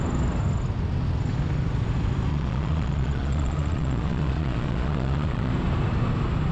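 A moving road vehicle's steady engine and road rumble on a continuous drive.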